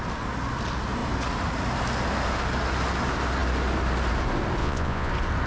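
A car going by: a rush of road noise with a low rumble that swells to a peak about three and a half seconds in and then fades.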